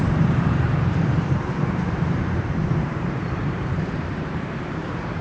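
City street traffic: a vehicle's engine is loudest at the start, passing close by, then fades away, leaving a steady hum of road traffic.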